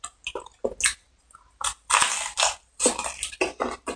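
A man biting into a piece of crispy battered fried chicken and chewing it: a run of short, sharp crunches, the loudest and densest about two seconds in.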